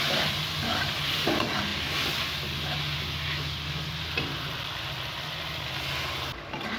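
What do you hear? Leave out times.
Potato pieces frying in hot tomato masala in a metal pot.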